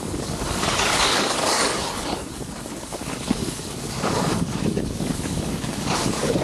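Wind rushing over the microphone while skiing, with swells of scraping hiss as the skis carve through turns on the snow.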